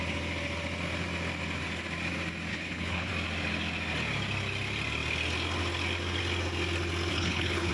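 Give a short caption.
TAFE 5450 DI tractor's diesel engine running steadily under load while its rear-mounted rotary tiller churns flooded paddy mud.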